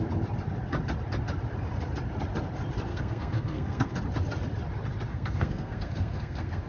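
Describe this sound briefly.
A 15-inch-gauge miniature railway train running along the track, heard on board: a steady low rumble with frequent clicks and rattles from the wheels and rails.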